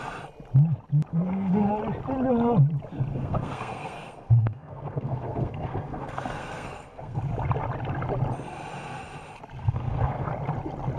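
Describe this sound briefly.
Scuba regulator breathing heard underwater.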